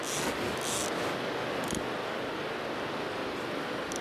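Steady hiss of surf and wind on the beach, with a few brief rustles in the first second and a single sharp click about two seconds in.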